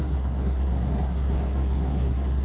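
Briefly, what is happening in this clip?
Takeuchi TB257FR compact excavator's diesel engine running steadily while the machine works its arm and slews.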